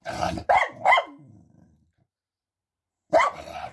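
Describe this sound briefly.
Pet dog barking in four runs of short barks, about sixteen in all.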